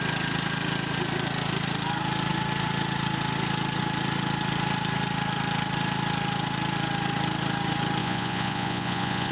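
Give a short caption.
Huskee riding lawn mower's engine running steadily while its rear wheels spin in deep mud, the mower stuck.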